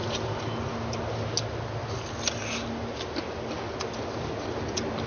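Crisp, irregular crunching clicks of raw jicama root being chewed, with one longer crunch about two seconds in. A faint steady low hum runs underneath.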